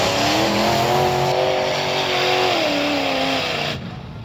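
Lifted mud-bog pickup's engine revving hard as it drives through the mud pit, the pitch climbing in the first second, holding, then dropping away, with a loud rush of mud and water thrown up by the tyres that stops abruptly about four seconds in.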